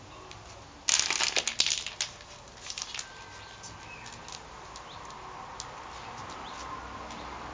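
Empty capped plastic water bottle being wrung tight by hand, its thin plastic crackling loudly for about a second and then a few smaller crackles and clicks as the air inside is compressed. A single sharp crack comes at the very end.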